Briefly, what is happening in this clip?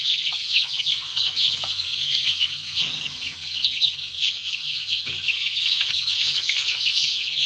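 A brood of 17-day-old Joper chicks (ayam kampung super) peeping all together in a dense, continuous chorus of high, rapid cheeps, with a faint steady low hum underneath.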